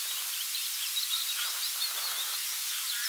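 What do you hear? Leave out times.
Songbirds singing in quick, twittering phrases that come in repeated bouts over a steady hiss.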